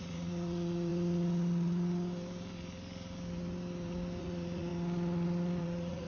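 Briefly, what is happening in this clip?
Concrete pump running as concrete is pumped through the hose into ICF wall formwork.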